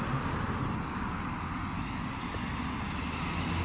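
Steady outdoor background noise: an even low rumble with a fainter hiss above it and no distinct event.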